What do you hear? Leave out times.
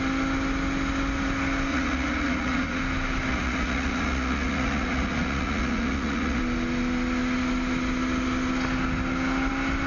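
Kawasaki ZX-6R 636 inline-four motorcycle engine held at steady high revs through a wheelie, with wind noise.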